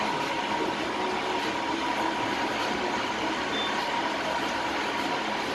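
Glass-bottom boat's engine running steadily under way, a constant drone with a thin, steady whine over it.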